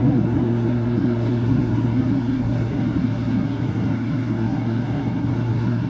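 Motor grader's diesel engine running steadily as the grader moves along a dirt road.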